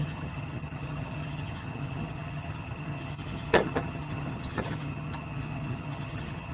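Crickets trilling steadily over a low hum, with one short knock about four seconds in as the plastic bucket is set down inside the mini fridge.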